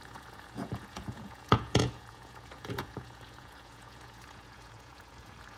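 Water at a rolling boil in a small metal saucepan, a steady bubbling hiss. A few sharp metal clinks from tongs and a car thermostat knocking against the pot come between about a half and three seconds in, the loudest pair near the middle.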